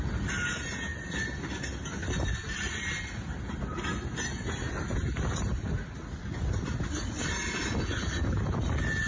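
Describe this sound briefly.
Freight train cars, mostly covered hoppers, rolling past with a steady rumble and irregular clatter of steel wheels over the rails, and brief high wheel squeals now and then.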